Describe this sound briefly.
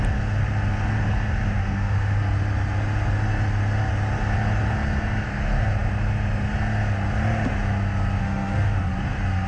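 Classic trials car's engine pulling under load up a rough track, heard close from the bonnet.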